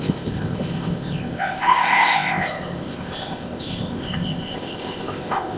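A rooster crows once, about one and a half seconds in: a single loud call lasting about a second and falling in pitch. Faint bird chirps sound around it.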